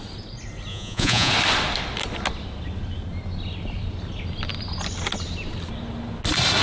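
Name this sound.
air rifle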